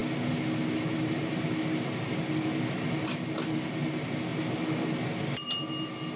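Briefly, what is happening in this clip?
NMBS AM62 classic electric multiple unit running at speed, heard from inside the driver's cab: a steady hum over the rumble of the wheels on the rails.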